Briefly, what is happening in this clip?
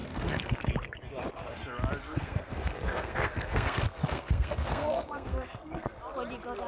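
Water heard underwater: a muffled rumble with gurgling and churning from a snorkelling swimmer's movements.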